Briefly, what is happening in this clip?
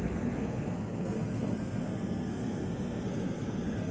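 Diesel engine of a single-drum road roller running steadily while it works over a gravel road base, with passing traffic mixed in.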